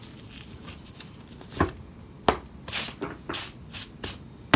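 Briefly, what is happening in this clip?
Hammer knocking on concrete paving stones.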